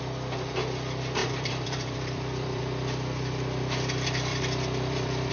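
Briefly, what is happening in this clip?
Honda GC160 single-cylinder four-stroke engine on a Kioritz KS50 wood chipper running steadily at speed.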